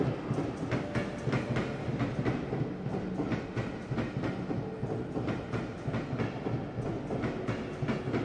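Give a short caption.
Suburban electric train running.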